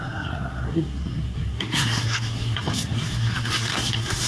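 Crackling and rustling of large sheets of brown kraft pattern paper being picked up and spread out by hand, starting about two seconds in. In the first second, a short animal call that falls slightly in pitch.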